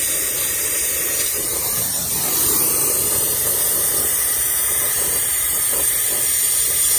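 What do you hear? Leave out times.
Steady hiss of a brazing torch flame burning.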